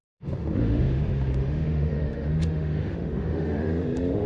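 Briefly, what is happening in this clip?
A motor vehicle's engine running steadily, its pitch slowly rising and falling as it speeds up and eases off.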